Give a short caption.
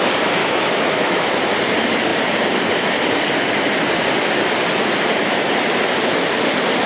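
Ground-water spring in flood after heavy rain, gushing up through a stone fountain basin and rushing as white water along a channel and through a culvert: a loud, steady rush of water.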